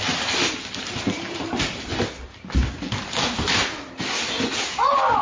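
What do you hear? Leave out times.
Gift-wrapping paper being ripped and crumpled in long, irregular tearing rustles.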